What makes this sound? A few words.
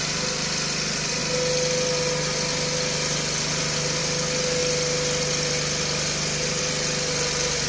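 skid steer loader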